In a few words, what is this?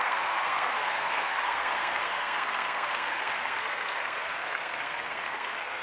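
applause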